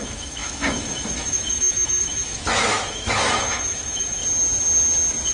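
Edison No. 1 steam locomotive chuffing slowly with its cylinder cocks open: a pair of sharp steam blasts about half a second apart, about two seconds in, and a fainter one earlier, over a steady hiss of steam.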